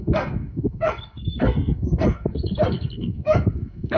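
Small dog barking repeatedly in short, sharp yaps, about seven in quick succession, while running an agility course.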